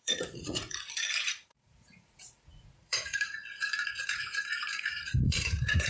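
Metal spoon stirring sugar and yeast into water in a glass bowl, scraping and clinking against the glass in two spells, the second longer and steadier. About five and a half seconds in, there is a louder, dull knock.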